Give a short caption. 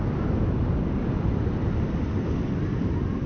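Black Sea storm surf breaking on the shore, a steady rush of waves with wind buffeting the microphone.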